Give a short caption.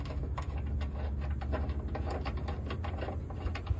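Light, irregular clicks and small scrapes of a loosened metal bolt being unscrewed by hand from a steel bracket, over a steady low hum.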